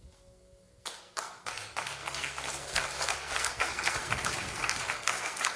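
Congregation clapping, starting about a second in and growing fuller.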